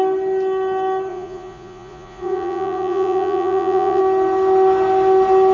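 Horn of an approaching train's locomotive: one blast stops about a second in. A second, long, steady blast starts about two seconds in and grows louder as the train nears.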